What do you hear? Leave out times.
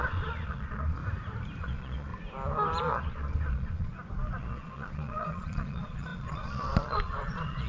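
Geese honking across the water in three short bouts.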